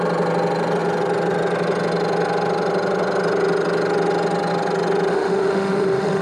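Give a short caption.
Bridgeport milling machine running at about 600 RPM.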